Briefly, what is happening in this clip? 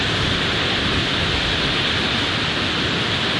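Steady hiss of flowing river water, with low rumbling bumps on the microphone a few times.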